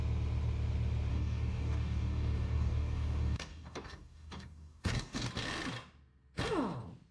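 Pneumatic impact wrench hammering steadily on the lower ball joint nut for about three and a half seconds, then a couple of short bursts of the air tool, the last one winding down in pitch near the end.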